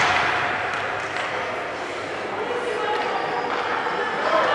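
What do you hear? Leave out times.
Youth ice hockey being played in an echoing arena: shouting voices, with sticks and puck knocking on the ice and boards.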